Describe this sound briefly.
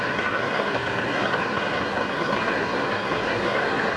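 Truck-mounted borewell drilling rig running steadily as it drills, its engine note constant, with a hiss of water and mud being blown up out of the borehole around the drill pipe.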